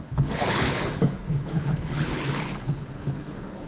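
A plastic storage tote lid being handled, with rustling, scraping bursts and a sharp knock about a second in, over a steady low mechanical hum.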